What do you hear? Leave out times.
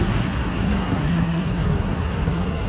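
Street traffic with a motor vehicle passing close by: its engine hum rises in pitch early on, holds steady.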